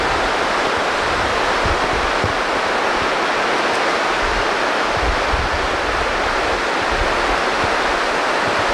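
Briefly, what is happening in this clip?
Rushing water of a fast stream or river, a steady even rush with an uneven low rumble beneath it.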